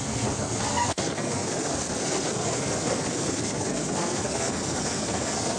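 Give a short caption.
Steam-hauled train running, heard from aboard a carriage as a steady rush of wheel and track noise.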